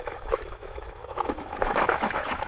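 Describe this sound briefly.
Scattered clicks and light knocks of plastic toys being dug out of and lifted from a toy dump truck's load, over a soft scraping and shifting noise.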